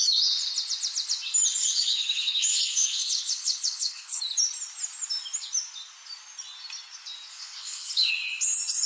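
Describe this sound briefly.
A songbird singing long, high, rapidly trilled songs in three main bouts.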